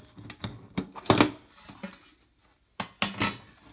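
Metal tin being opened by hand: its lid is lifted off and set down, with a series of short knocks and scrapes of metal. The handling stops briefly about two seconds in, then two more knocks follow.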